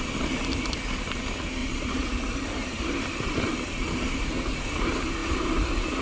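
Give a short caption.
Mountain bike rolling along a dirt singletrack: steady tyre-on-dirt and drivetrain noise mixed with wind on the camera.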